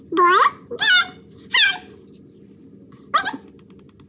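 Speech only: three short, high-pitched words, "boy, girl, girl", naming picture cards, then a brief sound near the end.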